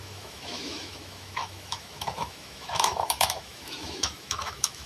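Fox biting into and chewing an egg: irregular sharp cracks and clicks of the shell with wet chewing, busiest about two and a half seconds in.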